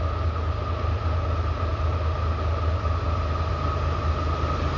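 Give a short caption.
Union Pacific diesel locomotives hauling a freight train as it approaches: a steady deep engine rumble with a steady high whine above it, growing slightly louder as the train nears.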